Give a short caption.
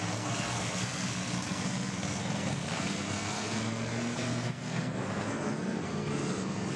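Several demo cross race cars' engines running and revving as the pack laps the track, a loud, continuous din in which engine pitches rise and fall over and over.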